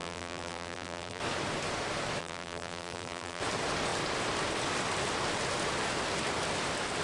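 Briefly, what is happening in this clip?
Steady rain falling on a parking lot, an even hiss of drops on pavement.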